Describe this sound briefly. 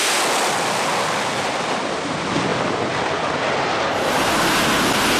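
F/A-18 jet engines running at high power for catapult launches on a carrier flight deck, heard as a steady rushing noise whose character shifts abruptly several times.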